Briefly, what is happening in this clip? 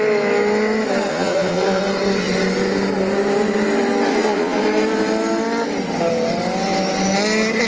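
Rallycross race car engines running hard at high revs, their pitch falling and climbing again several times as the cars take the corners.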